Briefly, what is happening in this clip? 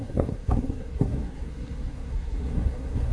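Wind buffeting the microphone over the low rumble of a car driving slowly on a snowy road.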